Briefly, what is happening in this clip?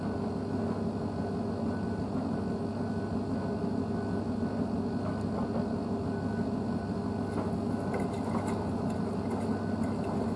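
Blomberg WNF9448 front-loading washing machine running its wash, the drum turning the load with a steady motor hum and the churn of wet laundry.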